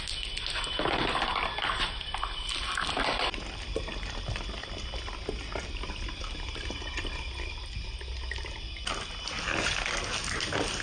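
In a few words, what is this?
water splash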